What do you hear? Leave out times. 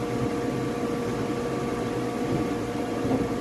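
Flashforge Adventurer 5M Pro 3D printer running mid-print: a steady whirring hum with a few constant tones, from its fans and motors, with small irregular ticks and bumps as the print head moves.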